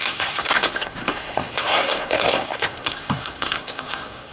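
Black cardstock being peeled off a sticky Cricut cutting mat: a series of short, irregular crackling and tearing sounds as the paper comes away from the adhesive.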